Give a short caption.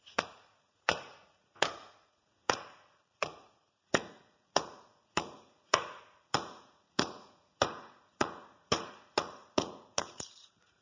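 Repeated hard blows of a hand tool on a fidget spinner lying on a concrete floor, smashing it apart.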